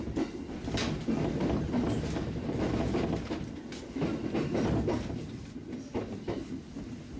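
Interior of a JR East 701-series electric train running on the rails: a steady low rumble with irregular wheel clacks over rail joints, heard inside the carriage.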